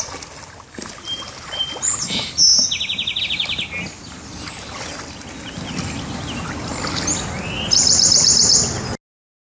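Small birds singing outdoors: scattered short chirps, a rapid trill about three seconds in and a higher, louder trill near the end, over faint low background noise. The sound cuts off to silence about nine seconds in.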